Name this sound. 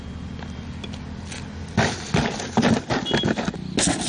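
knocks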